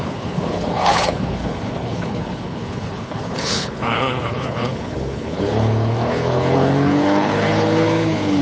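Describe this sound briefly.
Hyundai Casper's naturally aspirated 1.0 MPI three-cylinder engine heard from inside the cabin while accelerating.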